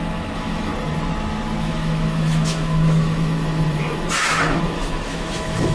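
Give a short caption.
KONE passenger elevator running with a steady low hum.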